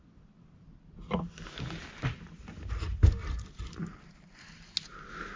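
Handling and movement in a wooden roof space: irregular knocks and thumps against boards with rustling between them. It starts after a quiet second or so, has its loudest thump about halfway and a sharp click near the end.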